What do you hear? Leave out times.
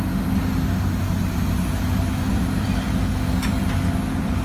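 John Deere 330 excavator's diesel engine running steadily, heard from inside the cab.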